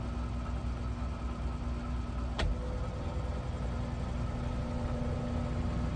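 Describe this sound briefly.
Brastemp Ative BWL11 top-loading washing machine running with its basket spinning: a steady motor and belt-drive hum.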